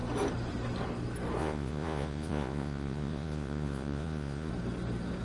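A steady low hum, with a few faint light clicks and taps as a small metal alcohol burner and its wick top are handled.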